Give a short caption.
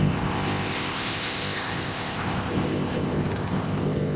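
Saturn V rocket launch roar played back over a theater's sound system, loud and steady throughout.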